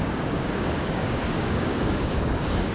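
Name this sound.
surf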